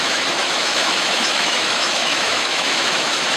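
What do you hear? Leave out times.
Fast-flowing muddy floodwater rushing and churning in standing waves: a steady rush of water.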